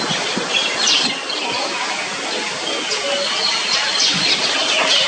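Birds chirping, many short high chirps scattered over a steady outdoor background noise.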